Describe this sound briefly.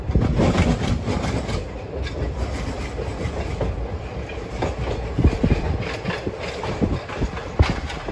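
Passenger express train running, heard from an open coach doorway as it pulls out and gathers speed: a steady rumble of wheels with repeated clatter over rail joints and points, and air rushing past.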